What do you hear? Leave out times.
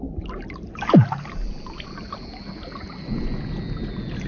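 Weddell seals calling underwater beneath the sea ice.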